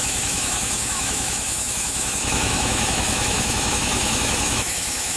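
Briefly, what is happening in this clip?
Band sawmill running and cutting a palm log lengthwise: a steady mechanical drone with a hissing top, whose tone changes abruptly a few times.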